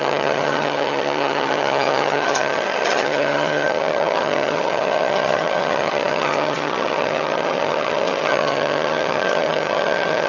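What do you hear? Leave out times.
Kubota 75-horsepower tractor's diesel engine running steadily under load while driving a 240 rotary tiller through grass, heard inside the closed cab. A thin, steady high whine sits over the engine hum.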